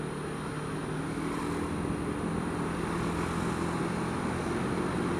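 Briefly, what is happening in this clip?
Honda Dio scooter's engine running under way with a steady hum whose pitch shifts a little, over the rumble of surrounding car traffic echoing in a road tunnel; the sound grows slowly louder.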